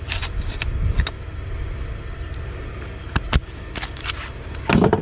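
Sharp metallic clicks and knocks as a metal bean-sinker mould and a steel rod are handled and the mould is opened. The strongest knock comes near the end. A steady low rumble runs underneath.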